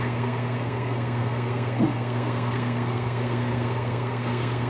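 A bath bomb fizzing in bathwater, a faint even hiss, over a steady low hum like a fan or appliance; a short bump about two seconds in.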